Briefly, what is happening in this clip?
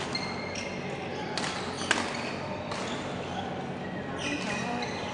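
Badminton rackets striking shuttlecocks in a large hall: a few sharp hits.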